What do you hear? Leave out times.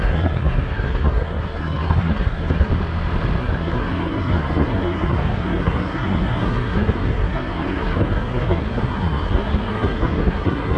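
Wind rushing over the microphone of a motorcycle ridden at steady road speed, with the engine running steadily beneath it.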